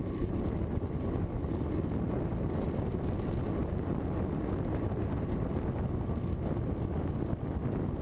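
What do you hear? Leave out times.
Wind buffeting the microphone of a camera on a moving road bicycle, heard as a steady, loud, low rumble that never lets up.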